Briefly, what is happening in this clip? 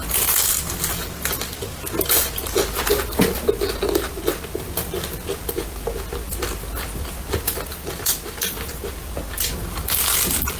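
Close-up eating sounds: crunching bites into a crispy fried vegetable pancake and chewing it, irregular crackly crunches with quieter chewing between.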